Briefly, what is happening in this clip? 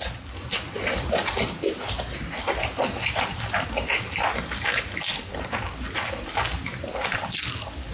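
Close-up mouth sounds of eating instant mi goreng noodles.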